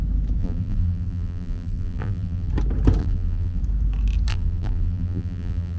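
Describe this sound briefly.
Glass-door Wellway minibar fridge being handled and opened: a few soft clicks and knocks.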